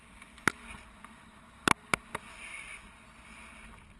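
Airflow rushing over a GoPro camera in its housing in paraglider flight, with several sharp knocks or clicks, two of them close together about two seconds in.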